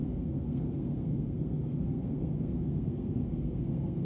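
Steady low rumble of jet airliner cabin noise in flight, engines and airflow heard from a window seat of an Airbus A320-family jet.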